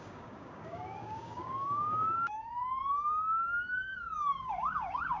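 Police car siren: two slow rising wails, the first cut off abruptly, then a falling sweep into a fast warbling yelp, over car road noise at the start. It is the siren of a traffic stop for speeding.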